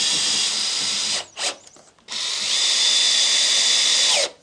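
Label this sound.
power drill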